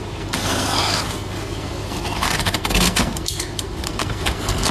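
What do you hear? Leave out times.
Utility knife slicing through packing tape and cardboard on a parcel, with scraping and knocks as the box is handled. A steady low hum runs underneath.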